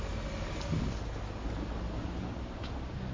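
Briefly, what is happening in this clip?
Outdoor city street ambience: a steady low rumble of traffic and wind on the microphone, with a couple of faint ticks.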